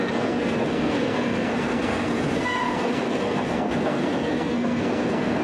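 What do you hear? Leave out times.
Covered hopper cars of a grain train rolling past: steady, loud wheel-on-rail noise with a clickety-clack, and a steady low tone underneath.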